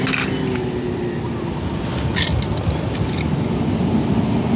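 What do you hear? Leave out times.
Die-cast metal toy cars clinking against one another in a plastic basket.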